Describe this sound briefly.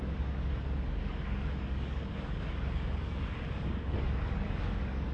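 HADAG harbour ferry under way: a steady low engine drone, with wind on the microphone and water rushing along the hull.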